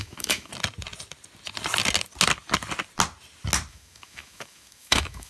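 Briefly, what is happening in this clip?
A plastic DVD case being handled: a run of sharp clicks and clacks with soft rustling between them.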